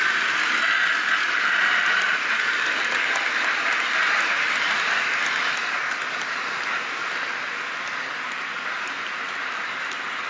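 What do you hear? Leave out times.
Model train rolling past on metal track close by.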